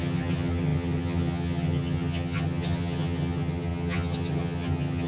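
Pasta and feta-tomato sauce bubbling and sizzling in a pan, with a few light clicks of a utensil, over a steady low hum.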